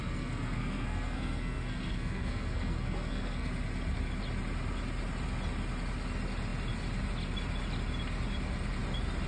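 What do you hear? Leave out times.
Car engine running steadily at low speed, a low even hum.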